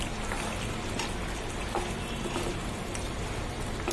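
Wooden spatula stirring chicken curry gravy in a metal kadai as it cooks, with a soft steady sizzle and light scrapes and a small knock about two seconds in.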